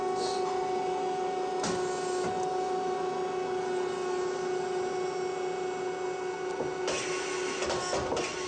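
Metal-spinning lathe running with a steady hum, with a few light clicks and a louder scraping noise for about a second near the end while a muffler head is spun on it.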